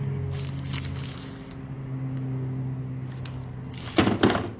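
A steady low machine hum, with a brief loud scraping rustle from something being handled about four seconds in.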